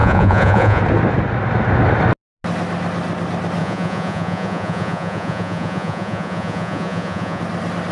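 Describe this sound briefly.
Heavy diesel engine of an ATT (izdelie 401) tracked artillery tractor, heard from inside its cab. It idles.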